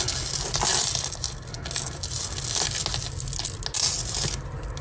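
Tangled costume jewellery being handled: faux pearl beads and metal chains clicking and rustling against each other as a strand is worked free, with a sharper click about four seconds in.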